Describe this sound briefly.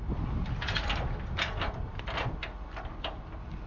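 Tie-down ratchet strap on a car-hauler trailer being worked: runs of quick metallic clicks in three bursts, over wind rumbling on the microphone.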